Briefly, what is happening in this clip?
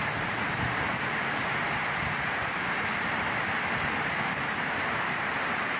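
Heavy rain pouring in a steady hiss during a summer thunderstorm.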